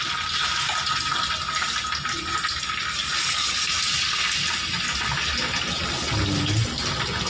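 Boneless milkfish pieces sizzling steadily in hot oil in a wok.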